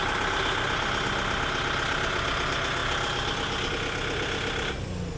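Kubota MU5502 tractor's four-cylinder diesel engine idling steadily, then switched off about five seconds in, its sound dropping away as the engine runs down.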